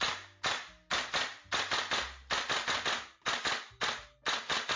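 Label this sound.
airsoft rifle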